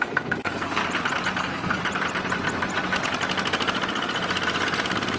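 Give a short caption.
Single-cylinder diesel engine of a Kubota ZT140 walk-behind tractor running with an even, rhythmic chug.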